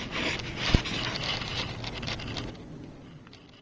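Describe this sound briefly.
Footsteps swishing and scuffing through grass.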